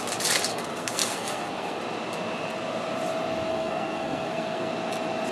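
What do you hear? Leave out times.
Steady background hum with a constant faint whine, over which stiff trading cards tick and slide softly a few times as they are shuffled by hand.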